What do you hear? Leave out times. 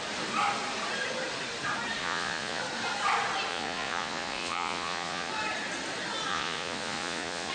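Dogs barking and yipping repeatedly in many short barks throughout, over background chatter of people.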